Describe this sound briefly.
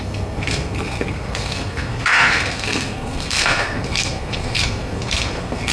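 Kong Wobbler, a hard plastic treat-dispensing toy, being pawed by a cat so that it tips and knocks against a wooden parquet floor, with dry kibble rattling inside.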